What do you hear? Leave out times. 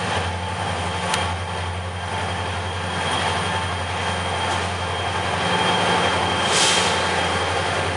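Diesel freight locomotives running with a steady low engine drone, growing louder as they approach and pass close by.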